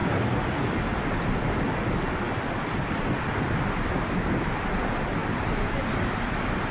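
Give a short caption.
Strong blizzard wind blowing, with gusts buffeting the microphone.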